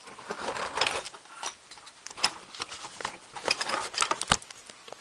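Handling noise: rustling with scattered light clicks and small knocks as vinyl figure parts are held and shifted by hand, with one low knock about four and a half seconds in.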